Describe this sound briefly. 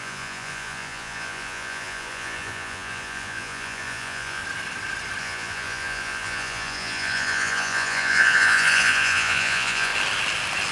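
A 00 gauge model train running on the layout: a steady electric-motor whine with wheels rolling on the rails.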